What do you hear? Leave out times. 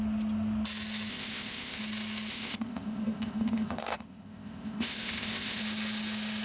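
Arc welding on a steel truck frame.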